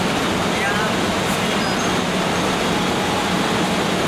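EF64 1000-series electric locomotive standing at the platform with its machinery running: a steady low hum under an even rumble, with people talking nearby.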